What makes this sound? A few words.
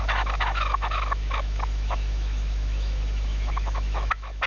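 partridge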